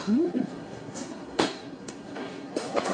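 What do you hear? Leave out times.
Tableware clicking and knocking while eating.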